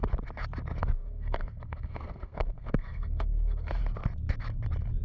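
Twister speedboat's 1,000-horsepower engines idling with a steady low hum, overlaid by many sharp knocks and scrapes from handling close to the microphone.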